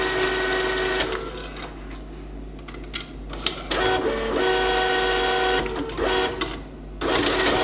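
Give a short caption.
Brady Wraptor A6200 cable label printer-applicator printing and wrapping labels onto a cable in two cycles.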